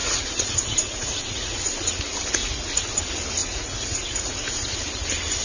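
Outdoor ambience: a steady high-pitched drone with short high chirps scattered through it, over a low rumble.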